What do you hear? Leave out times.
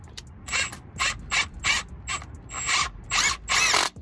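Cordless brushless power tool run in about nine short bursts, tightening the worm-gear hose clamps on an intercooler pipe's coupler.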